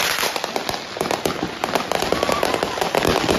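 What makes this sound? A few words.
fireworks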